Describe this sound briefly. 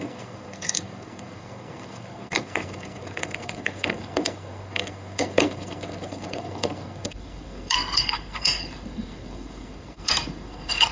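Scattered light clicks and knocks of an aluminium bevel jig and a steel C-clamp being handled.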